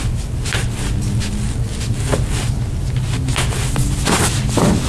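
Soft rustling and a few light clicks from hands handling a sock-covered foot and ankle during a chiropractic stretch, over a low steady hum.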